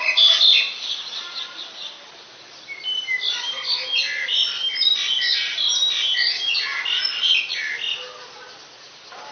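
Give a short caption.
Black-collared starlings calling.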